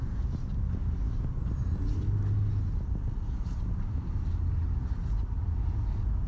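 The supercharged 3.0-litre V6 of a 2013 Audi Q7 idling: a steady low rumble.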